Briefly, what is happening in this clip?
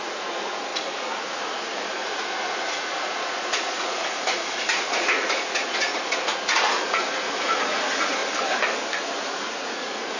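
Mee goreng being stir-fried in a wok: a steady sizzle with a metal spatula clanking and scraping against the pan.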